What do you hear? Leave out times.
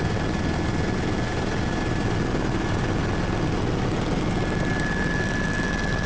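Helicopter in flight heard from inside the cabin: a steady, loud din of rotor and engine, with a thin high whine through it that grows stronger and fades at times.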